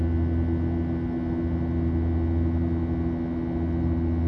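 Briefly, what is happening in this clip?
Cabin drone of a Boeing 737-800 in flight, heard from a window seat beside the wing: its CFM56-7B jet engines running steadily.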